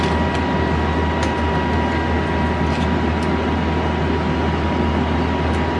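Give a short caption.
A steady mechanical hum with a constant noise bed throughout.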